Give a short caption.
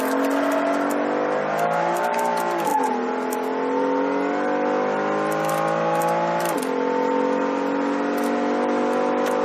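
2015 BMW M3's twin-turbo straight-six accelerating hard under full throttle, its pitch climbing steadily in each gear and dropping sharply at three upshifts. The first upshift comes with a sharp crack.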